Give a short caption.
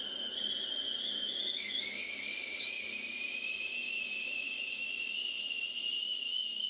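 Stovetop teakettle starting to whistle.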